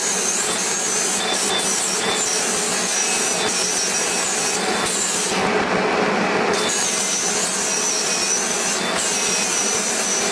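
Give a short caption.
Cordless DeWalt angle grinder with an abrasive disc grinding the edge of a steel plate: a steady grinding whine that dips in pitch now and then.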